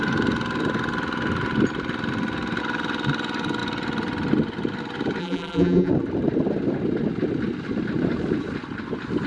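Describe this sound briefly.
Single-cylinder Kubota ZT155 diesel engine of a two-wheel walking tractor running under load, hauling a trailer of rice sacks.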